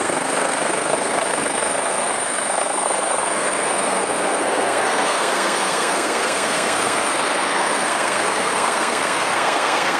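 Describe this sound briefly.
A helicopter's steady noise heard from on board: an even, loud rush with a thin, high whine running above it.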